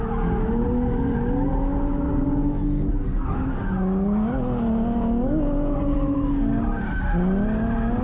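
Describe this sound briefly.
Drift car engines revving hard.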